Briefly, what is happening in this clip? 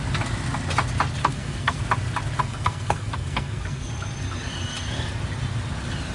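Steady low motor rumble of street traffic.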